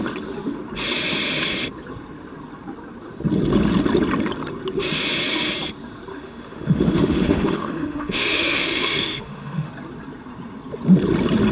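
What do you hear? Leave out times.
A scuba diver breathing through a regulator underwater: a hiss on each inhale.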